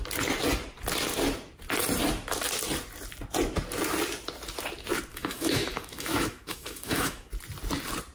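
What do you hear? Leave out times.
Glitter-flecked slime being stretched, folded and pressed by hand, crackling and popping in bursts of quick clicks.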